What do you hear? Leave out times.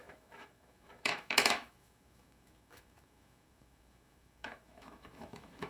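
A wooden embroidery hoop holding Aida cloth being handled on a wooden tabletop.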